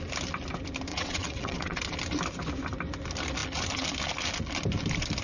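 Plastic bag of frozen dumplings crinkling and rustling in the hands as it is opened and tipped over the pot, a dense run of irregular crackles, over a steady low hum.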